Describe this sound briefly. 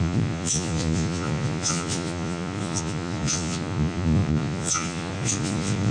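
Hand pruning shears snipping twigs and leaves off a ficus bonsai: about eight sharp, irregularly spaced snips, with leaves rustling as the branches are handled.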